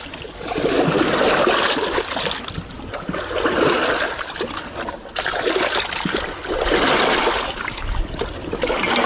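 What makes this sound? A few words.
water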